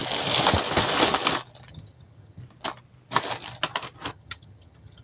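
Packaging rustling and crinkling for about two seconds, then a few scattered light knocks and taps as items are handled.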